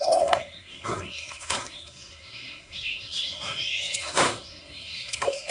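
Spotted dove cooing: a few short, low coo notes near the start and again near the end. Sharp knocks sound in between, the loudest about four and a half seconds in.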